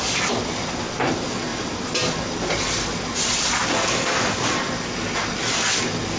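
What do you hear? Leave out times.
Scattered light clicks and knocks of small objects being handled, over a faint steady hiss.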